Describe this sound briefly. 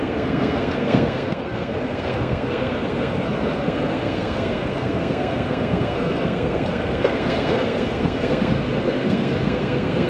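R32 subway train running at speed through a tunnel: a steady, loud rumble of wheels on the rails.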